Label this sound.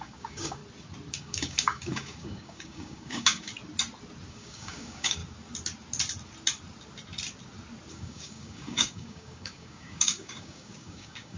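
Lego bricks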